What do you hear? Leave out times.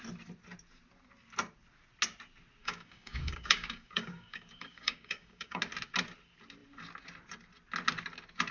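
Irregular clicks, taps and rustles of small plastic and metal parts being handled.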